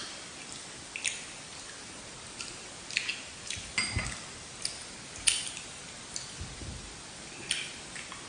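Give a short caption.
Close-up eating sounds: scattered small clicks and chewing noises, with a few dull knocks as porcelain bowls are handled on the table.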